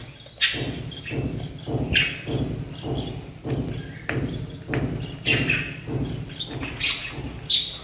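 Budgerigars chattering: a run of short chirps about twice a second, with a louder burst of chirping about seven and a half seconds in, and a single sharp click near the end.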